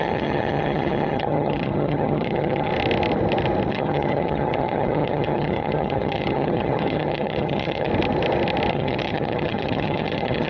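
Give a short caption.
Steady wind noise on a bike-mounted action camera's microphone while riding a road bike at about 20 mph, with tyre noise on tarmac and frequent small ticks and rattles.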